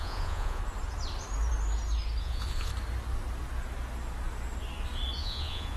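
Small birds chirping outdoors over a steady low rumble. A few quick falling whistles come about one and a half seconds in, and another short burst of chirps near six seconds.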